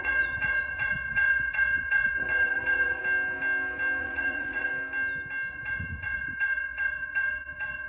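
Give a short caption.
A freight locomotive's Nathan K5HL five-chime air horn sounding three long blasts for a level crossing.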